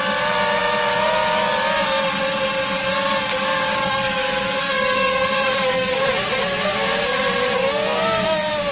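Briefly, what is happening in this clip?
Ryze Tello mini quadcopter hovering, its four propellers giving a loud high buzzing whine whose pitch wavers up and down as it moves.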